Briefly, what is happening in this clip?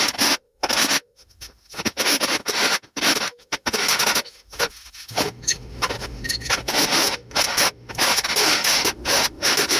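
Body hammer striking a dented sheet-steel car fender against a dolly held behind it.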